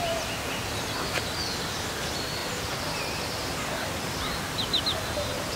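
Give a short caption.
Wild birds singing and calling: many short high chirps and trills over faint outdoor background noise.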